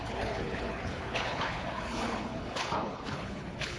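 Inline hockey play in a large indoor rink: several sharp knocks and clacks of sticks and puck over a steady background of voices.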